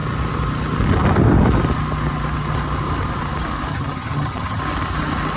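100cc motorcycle engine running steadily under way, a constant drone mixed with rushing noise. About one and a half seconds in there is a short, louder rush of noise, the loudest moment.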